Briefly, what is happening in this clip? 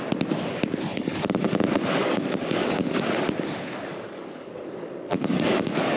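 Jekyll and Hyde 320-shot compound firework cake firing: waves of rapid sharp bangs as the shots launch and break, with short lulls between volleys.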